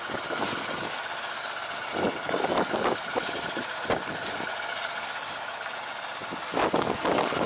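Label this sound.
tractor implement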